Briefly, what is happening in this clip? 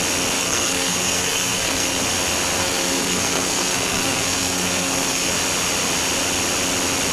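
Electric motor and propeller of a GWS Beaver RC model plane running steadily at cruise, a constant high whine over a rush of wind, loud and close from a camera mounted on the plane.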